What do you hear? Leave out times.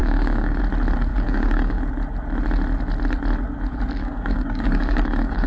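ATV engine running steadily while riding a dirt trail, a continuous drone that rises and falls only slightly, with heavy low rumble underneath.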